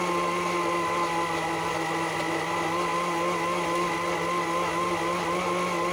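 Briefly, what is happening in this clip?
Spell countertop blender's motor running steadily, blending herbs and green chillies into a paste.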